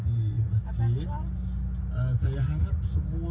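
A man talking into a microphone over the bus's sound system, with the steady low rumble of the bus's engine and road noise in the cabin underneath.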